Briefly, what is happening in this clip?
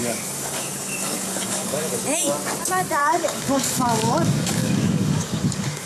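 Indistinct voices talking in the background, with a few sharp clicks and short hisses among them.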